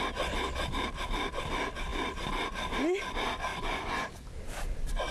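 Toasted cañihua grain being ground on an Andean stone batán: the curved upper stone is rocked back and forth over the flat grinding stone, scraping stone on stone and grain in quick repeated strokes. The strokes pause briefly near the end, then start again.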